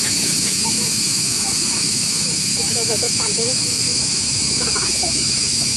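Steady high-pitched insect chorus, crickets or cicadas, buzzing without a break. A few faint, brief squeaky calls come about two and a half seconds in.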